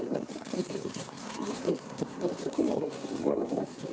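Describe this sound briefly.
Wind buffeting the microphone of a camera on a moving bicycle, with uneven road rattle and jolts from the camera mount. No engine or voice is heard.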